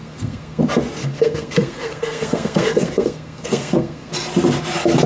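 Wooden drawer being handled and slid into its opening in a wooden box, wood rubbing and knocking on wood in a run of scrapes and knocks. It is pushed shut near the end.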